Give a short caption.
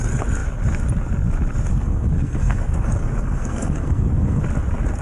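Mountain bike rolling fast over a gravel forest track: wind buffeting the action camera's microphone over the rumble of tyres on gravel, with scattered clicks and rattles.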